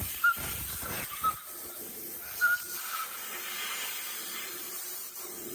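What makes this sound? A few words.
air blow gun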